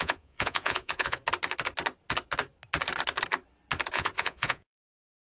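Rapid runs of sharp clicks, like keys being typed, in short bursts with brief gaps between them, cut off abruptly near the end.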